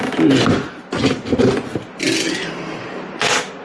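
A cardboard delivery box being opened by hand: its flaps and the paper inside rustling and scraping, with several short knocks and a louder sharp crackle near the end.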